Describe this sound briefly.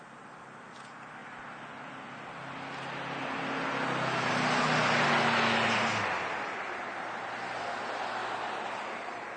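A car passing close by on the road.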